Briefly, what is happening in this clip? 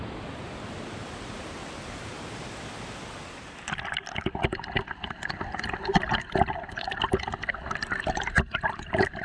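Waterfall and stream water rushing over rocks, in stretches that change abruptly.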